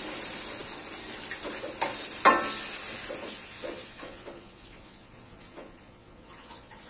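Steel wok of chicken in sweet soy sauce sizzling just after water has been poured in, the hiss fading steadily as the water settles. A metal spatula stirs and knocks against the wok, with one sharp clank near two and a half seconds in.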